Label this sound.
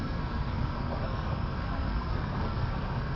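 camera shutter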